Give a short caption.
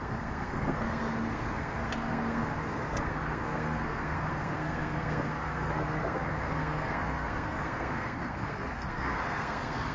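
Electric RC biplane, a Hacker A50 motor turning a 17x10 propeller, flying overhead: a steady propeller drone over even background noise.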